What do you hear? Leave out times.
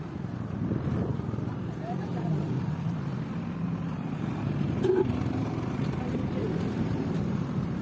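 Busy roadside ambience.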